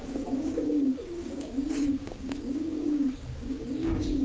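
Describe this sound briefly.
A dove cooing.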